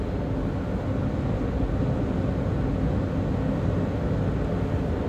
heavy door open close outside to inside
A heavy-duty studio door opening and closing from outside in the loud hallway to inside the studio.
open, loud, heavy, close, closing, opening, quiet, hallway, thud, door, iron, studio